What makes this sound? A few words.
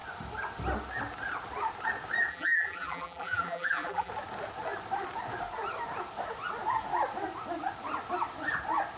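puppy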